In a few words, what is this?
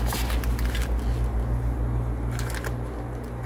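plastic wrapping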